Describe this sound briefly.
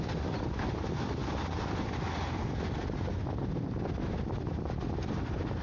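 Steady noise of a car driving, with wind buffeting the microphone.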